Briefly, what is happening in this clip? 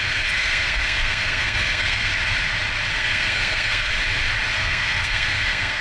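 Steady rushing wind on the microphone, with a low buffeting rumble, over the continuous hiss and scrape of edges sliding on groomed snow during a fast downhill run.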